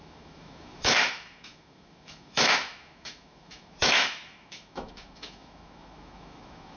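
Ruger 10/22 semi-automatic .22 rimfire rifle fired three times, about a second and a half apart, each shot a sharp crack that dies away quickly. Several much fainter cracks fall between and after the shots.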